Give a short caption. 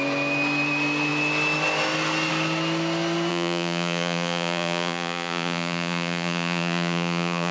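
Porsche 996 Cup car's flat-six engine at racing speed, heard from inside the cockpit.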